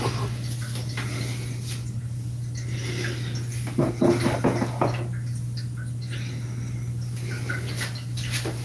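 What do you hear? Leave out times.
Running distillation apparatus, very quiet.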